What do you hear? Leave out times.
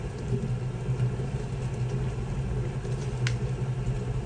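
Steady low rumble and whir of kitchen machinery noise while a pan cooks on an induction hob. It switches abruptly several times between a deeper rumble and a higher hum, with a few faint clicks of utensils.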